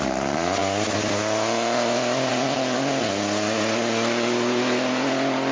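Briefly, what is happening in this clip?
Peugeot 208 Rally4 rally car's turbocharged three-cylinder engine at full throttle, its pitch climbing through each gear and dropping at every upshift, with falling blips on downshifts.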